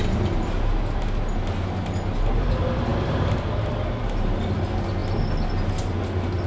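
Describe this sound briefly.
Cabin sound of a Mercedes-Benz Citaro C2 Ü Hybrid city bus standing still with its diesel engine idling: a steady low hum.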